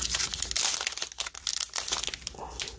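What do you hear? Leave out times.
Clear plastic card toploaders and sleeves being handled and slid against each other, giving irregular light clicks and rustles.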